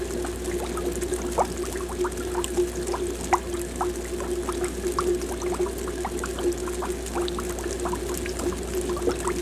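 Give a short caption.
Aquarium air bubbles rising and popping at the water surface in quick, irregular little plinks and gurgles, over a steady low hum.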